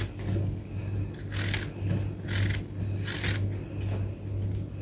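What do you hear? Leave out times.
Kitchen knife cutting chunks off a raw zucchini held in the hand.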